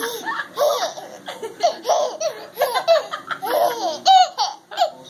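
Baby laughing in repeated bursts, with a high-pitched squeal a little past four seconds in.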